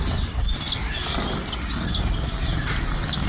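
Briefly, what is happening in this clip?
Flock of Gouldian finches chattering in an aviary: many short, high chirps and tweets overlapping throughout, with irregular low rumbles underneath.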